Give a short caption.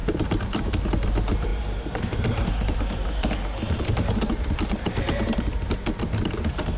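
Typing on a computer keyboard.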